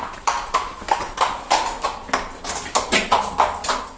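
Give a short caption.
A horse walking.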